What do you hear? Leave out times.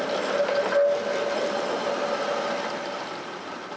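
HTM GTL-8 electric articulated tram pulling away from its terminus.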